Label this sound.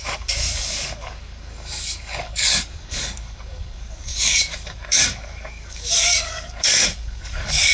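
shovel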